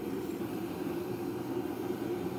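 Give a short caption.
Forge running with a steady, even rush while an axe head heats toward hardening temperature.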